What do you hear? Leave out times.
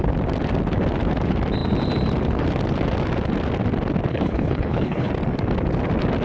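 Wind blowing across the microphone: a steady low rushing noise that fills the whole stretch.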